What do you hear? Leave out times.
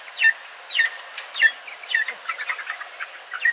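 Young Cornish giant meat chicks peeping.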